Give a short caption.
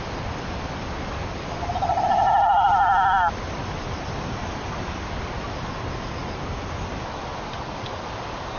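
Two buzzing insect calls from amplified recordings.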